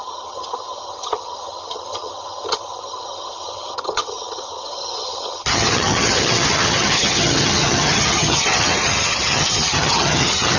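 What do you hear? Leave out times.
A faint steady machine hum with a few sharp clicks.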